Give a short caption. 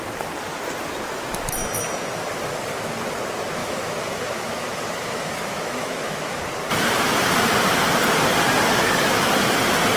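Stream rushing over stones.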